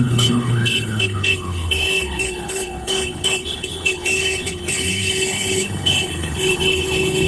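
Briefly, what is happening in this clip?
Cars in a slow convoy honking their horns in repeated blasts over running engines.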